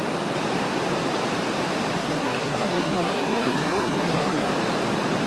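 Ocean surf breaking over rocks: a steady, even wash of noise.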